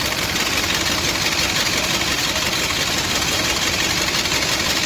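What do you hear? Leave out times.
Boat dredger's engine running steadily and loudly with no change in pace, mixed with the rush of sand-and-water slurry churning into the pit.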